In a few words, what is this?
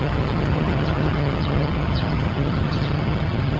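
wind noise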